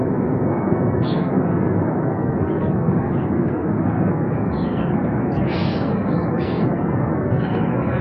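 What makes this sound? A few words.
birds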